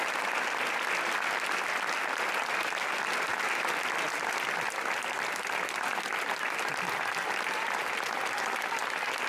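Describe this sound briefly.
Large theatre audience applauding, dense clapping that holds steady without a break.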